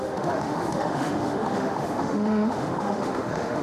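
Horse hooves clip-clopping on the stone paving, with the chatter of people in a busy square around them.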